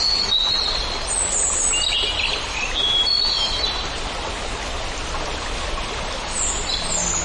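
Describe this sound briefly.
Nature ambience.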